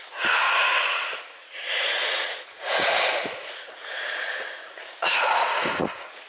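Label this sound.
breathing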